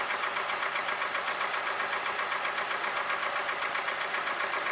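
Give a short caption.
Vintage tractor engine running steadily with an even firing rhythm while pulling a plough.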